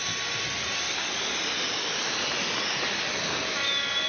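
Steady rushing of river water churned up by a side-launched ship's hull as it surges past and its wave washes along the bank. Near the end, steady horn tones start sounding.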